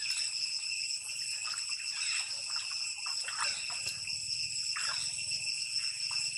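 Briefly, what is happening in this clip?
Steady, high-pitched insect drone, a chorus of cicadas, running without a break. Under it is faint, irregular splashing of water from a young macaque swimming.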